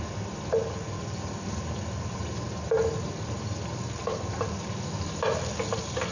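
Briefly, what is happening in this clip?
Garlic cloves and onion pieces dropped one at a time into an aluminium pot of hot oil, each landing with a sharp clink that briefly rings the pot, over a sizzle that grows louder.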